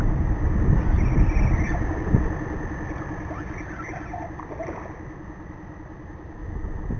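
Wind rumbling on the microphone over a faint steady hum, easing in the middle. Near the end a hooked smallmouth bass splashes at the surface.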